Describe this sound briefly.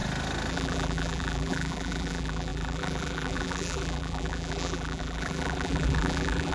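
Sears Suburban garden tractor's 6 hp single-cylinder diesel engine running steadily as the tractor works through heavy snow.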